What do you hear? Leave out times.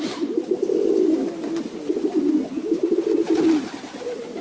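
A flock of domestic pigeons of the Macedonian Dunek breed cooing, many birds overlapping in a continuous low warbling chorus.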